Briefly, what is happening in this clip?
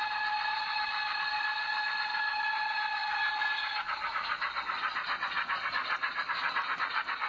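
Sound-fitted (DCC) O gauge model steam locomotives: several steam-whistle blasts, two of them long, over steady chuffing and running noise on the track.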